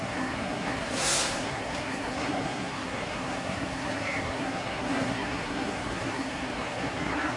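A large vehicle's engine idling with a steady hum, with a short hiss of released air, like an air brake, about a second in.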